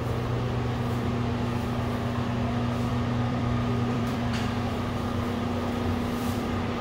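Steady machine hum with a constant low tone and a fainter higher one over an even noise, with a couple of faint ticks about halfway through.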